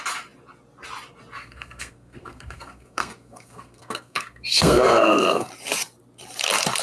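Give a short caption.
A paper bag of granulated sugar being handled, unrolled and pulled open.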